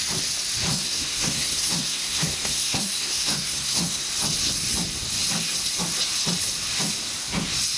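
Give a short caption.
GWR 2800 class 2-8-0 steam locomotive No. 2857 starting away with its train, its open cylinder drain cocks hissing loudly.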